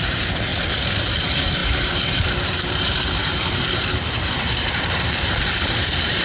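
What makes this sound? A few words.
toy train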